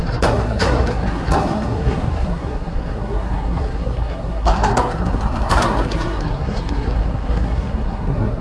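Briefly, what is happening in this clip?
Yamaha Mio Gear 125 scooter riding along with its engine running under a heavy wind rumble on the helmet-mounted microphone.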